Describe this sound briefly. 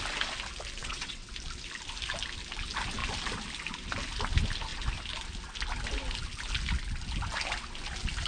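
Shallow seawater trickling and lapping, with many small irregular splashes, in a pool where nurse sharks are moving at the surface.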